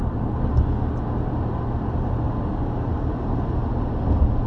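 Steady road and engine noise heard inside a moving car's cabin while cruising on an expressway: an even, mostly low rumble.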